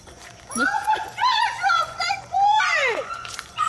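High-pitched excited voices calling out without clear words, ending in a long cry that falls in pitch.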